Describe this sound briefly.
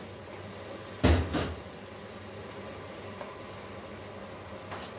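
A quick run of about ten sharp clinks and knocks as a ceramic bowl and a wooden spoon strike an aluminium pan while crumbled tahure (fermented tofu) is tipped into simmering tomato sauce.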